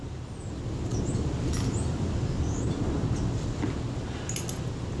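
A few light, sharp clicks of small metal camera parts and tweezers being handled, over a steady low background hum, with faint high bird chirps now and then.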